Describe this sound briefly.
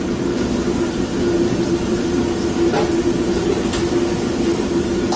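Steady roar of a commercial gas wok burner and the kitchen exhaust hood.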